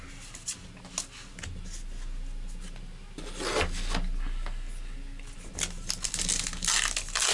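Baseball card pack wrapper being torn open. The crackling rip comes near the end, after quieter rustling of cards being handled.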